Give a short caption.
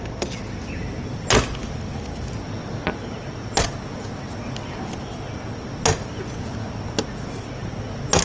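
Machete chopping into a fresh bamboo stalk.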